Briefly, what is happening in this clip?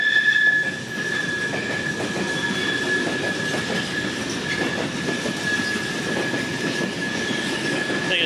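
A GWR Hitachi intercity express train running along the platform: a steady rumble of wheels on the rails, with a thin high-pitched squeal coming and going over it.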